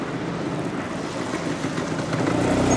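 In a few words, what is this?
vehicle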